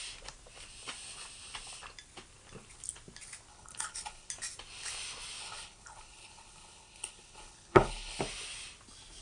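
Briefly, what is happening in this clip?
Close-up chewing and soft mouth sounds.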